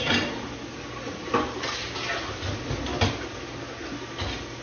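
Dishes being loaded into a dishwasher, knocking and clattering against the wire racks in a series of separate short clacks.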